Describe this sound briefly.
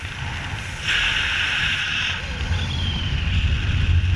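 Wind rushing over a helmet camera's microphone during a descent under an open parachute canopy: a steady loud hiss with a low rumble, dropping away briefly a few times.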